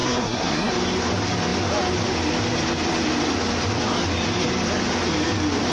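Bus engine running steadily at cruising speed, heard from inside the cab: a continuous low drone with tyre and road noise over it.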